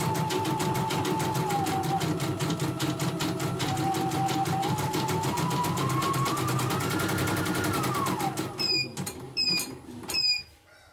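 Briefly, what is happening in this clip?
CNY portable embroidery machine stitching.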